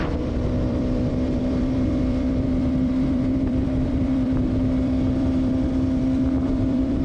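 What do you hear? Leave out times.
KTM Duke 200's single-cylinder engine running steadily at cruising speed, over a low rush of wind and road noise.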